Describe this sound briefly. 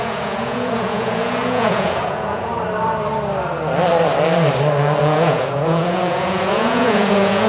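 Rally car engines revving hard, the pitch climbing and dropping back again and again through gear changes as the cars accelerate and brake.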